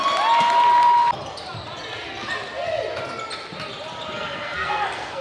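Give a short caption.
Gym game sound at a basketball game: crowd voices echoing in the hall, a ball bouncing on the hardwood floor, and three loud bursts of crowd cheering that start and stop abruptly.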